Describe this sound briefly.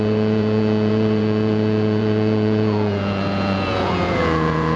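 Electric RC plane in flight, heard from its cockpit: the HeadsUpRC 4248-800 brushless motor and 13x6.5 APC propeller give a steady whine.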